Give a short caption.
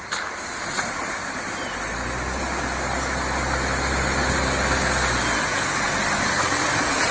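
Jeep Wrangler on the move.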